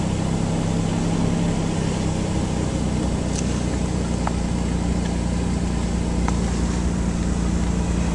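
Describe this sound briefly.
Low, steady engine hum and road noise from a car rolling slowly downhill, heard from inside the car, with the engine's pitch shifting slightly now and then.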